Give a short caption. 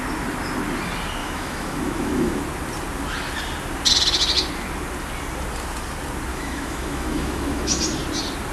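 Steady low rumble of urban traffic noise.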